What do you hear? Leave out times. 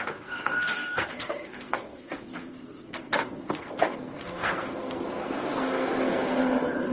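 Gaifeng GF-3.5 paver laying machine crawling over a crushed-stone and sand base: gravel crunching and clicking under its tracks and guide roller.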